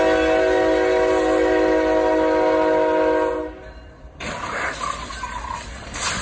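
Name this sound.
train horn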